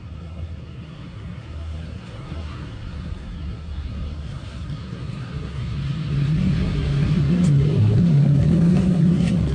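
Low rumble of a motor vehicle's engine, growing louder from about six seconds in and loudest near the end.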